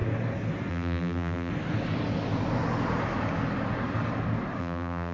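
Vintage electric tram running slowly on street track: a steady low hum with a rumble of motors and wheels.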